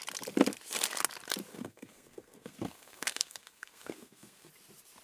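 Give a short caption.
Plastic food packaging crinkling and rustling as items are handled and lifted out of a portable fridge.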